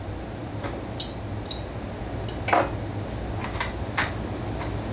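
Scattered light metallic clicks and clinks, about half a dozen, as a hand tool works the screws on the blade guard of a DeWalt miter saw, over a steady low hum.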